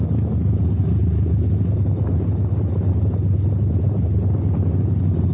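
Motorcycle engines running steadily while riding along a road, with a loud low rumble of wind on the microphone.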